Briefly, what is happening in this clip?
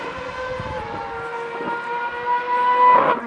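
2013 Formula One car's 2.4-litre V8 engine at high revs.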